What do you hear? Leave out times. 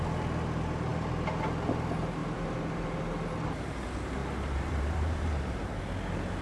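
Construction-site machinery and trucks: diesel engines of the trucks and a backhoe loader running.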